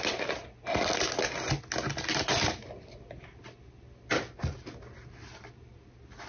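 Paper wrapper of a basketball trading-card pack crinkling and tearing as it is opened by hand, in dense bursts over the first three seconds. After that come a few short rustles as the cards are handled.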